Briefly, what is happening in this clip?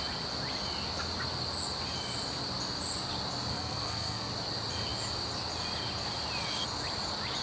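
Dawn ambience.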